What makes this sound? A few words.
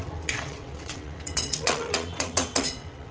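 ladle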